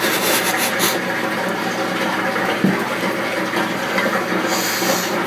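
A person breathing out hard through nose and mouth around a mouthful of dry ground cinnamon: two long hissing puffs of breath, one early and one near the end, with a small click about two and a half seconds in.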